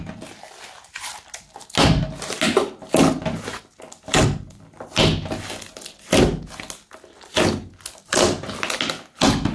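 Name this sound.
slime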